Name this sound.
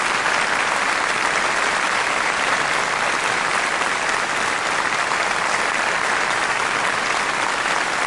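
audience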